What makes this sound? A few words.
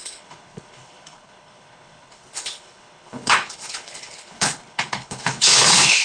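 electric screwdriver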